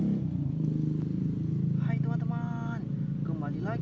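A steady low motor drone runs throughout. From about two seconds in, a voice calls out drawn-out sounds over it.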